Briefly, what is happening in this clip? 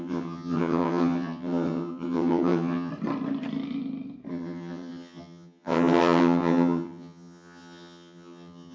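Leopard roaring.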